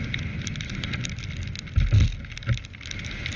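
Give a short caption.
Quad bike (ATV) running on a snowy trail.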